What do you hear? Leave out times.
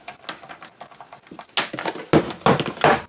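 Handling noise as a Commodore 128 power supply and its cords are moved about and the plastic unit is turned over on a cutting mat.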